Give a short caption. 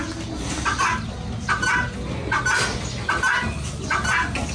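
A chicken clucking.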